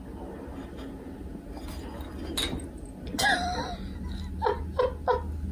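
A short, soft human laugh in three quick pulses, just after a brief vocal sound and a faint click.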